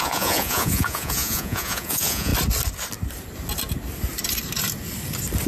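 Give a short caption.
Foil lid being peeled off an aluminium ready-meal tray, crinkling and scraping in short bursts, with wind rumbling on the microphone.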